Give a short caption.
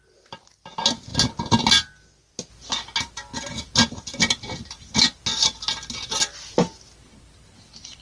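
Small metal engine parts and hand tools being handled: irregular clinks and taps mixed with short bursts of scraping or brushing.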